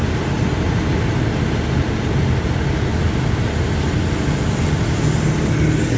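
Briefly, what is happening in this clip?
Diesel locomotive of a passenger train running with a steady low rumble, with a few faint knocks from the train.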